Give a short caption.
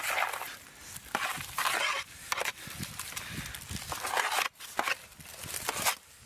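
Charred, dry banana leaves and ash crunching and rustling in irregular bursts as a machete scrapes and hands pull apart the leaf wrapping of chicken roasted under the fire's ashes.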